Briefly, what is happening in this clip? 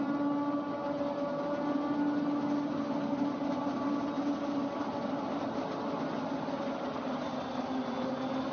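Claas Jaguar 940 forage harvester running under load as it chops standing corn: a steady engine drone with a high whine over it, mixed with the tractor running alongside.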